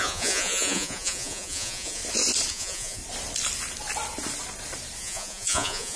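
Close-up eating by hand: fingers working rice and curry on a metal plate and the mouth chewing, with soft squishy and smacking sounds and a few sharp clicks, the loudest about two seconds in and another about five seconds in.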